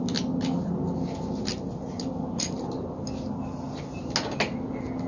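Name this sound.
gear puller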